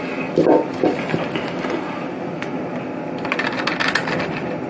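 Spoon and saucepan knocking and scraping as sticky honeycomb toffee is scooped into a paper-lined metal tray: a sharp knock under a second in, a softer one just after, and light clicks toward the end.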